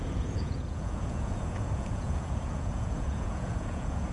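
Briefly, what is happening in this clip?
Rural field ambience.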